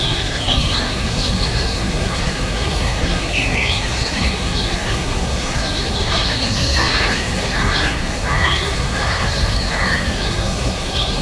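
Nature ambience of several birds calling over a steady low rumble: short high whistled notes that slide in pitch come and go throughout, and a run of harsher repeated calls about twice a second sets in from about six and a half to nine and a half seconds in.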